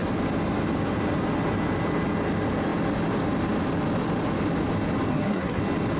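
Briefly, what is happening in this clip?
Bell 407 helicopter in steady cruise, heard from the front seat inside the cabin. Its turbine engine and rotors make an unbroken dense drone, with a thin steady high tone running over it.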